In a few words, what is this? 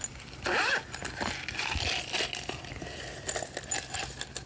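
pop-it toy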